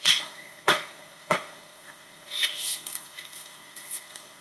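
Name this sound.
chopping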